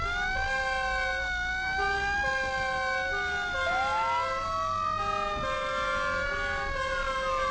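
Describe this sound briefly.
Several emergency-vehicle sirens sounding together: slow wails rising and falling in pitch, and steady two-note hi-lo tones.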